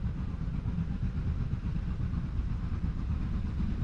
Krugersdorp, South Africa - Steam Locomotive
A steam locomotive pulling passenger coaches on a day outing to the Magaliesberg. Behringer B5 with Omni capsules on a Jecklin Disc to SD702